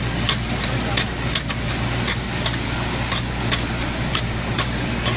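Metal spatulas clacking and scraping on a hot iron griddle, about three sharp strikes a second, as greens are tossed and stir-fried over a steady sizzle. A low steady hum runs underneath.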